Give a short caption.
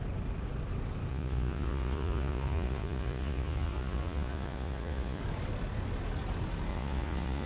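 Street traffic noise: vehicle engines running and passing, with a steady low rumble and a few short knocks.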